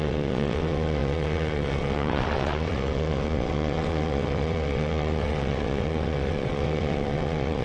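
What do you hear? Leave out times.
KTM RC sportbike's single-cylinder engine running hard at highway speed, with wind rushing over the microphone.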